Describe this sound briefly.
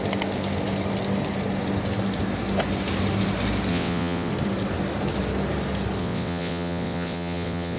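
Heavy rain falling: a steady hiss of rain on surfaces.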